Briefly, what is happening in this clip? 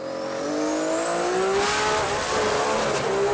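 Turbocharged Ford Barra straight-six in a drag car accelerating hard.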